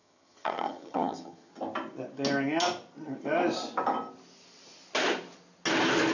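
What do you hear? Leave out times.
Steel-on-steel clanks and clinks, many separate knocks, some ringing briefly: a steel setup bar being slid out of the bore of a cast-iron part clamped on a lathe fixture plate and tools being handled around it.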